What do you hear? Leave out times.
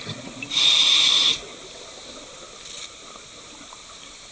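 Scuba diver breathing through an open-circuit regulator underwater.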